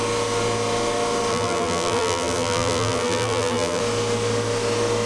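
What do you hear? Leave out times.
SuperMax open-ended drum sander running steadily with a constant hum as a walnut-framed chessboard is fed through it, sanding the frame and playing field down to a uniform thickness.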